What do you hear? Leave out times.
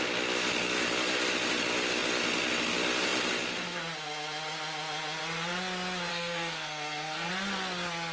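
A chainsaw in a Granberg Alaskan chainsaw mill runs at full throttle, ripping a mulberry log into slabs.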